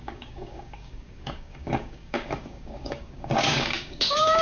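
Hard plastic interlocking toy building blocks clicking and knocking together as they are picked up, pressed onto each other and set down on a table. Near the end comes a louder rustling clatter, then a short, loud high-pitched held sound that drops in pitch as it ends.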